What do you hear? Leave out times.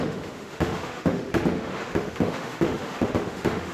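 Wolff Jackhammer firework going off in a rapid, unbroken run of cracks and pops, like crackling stars.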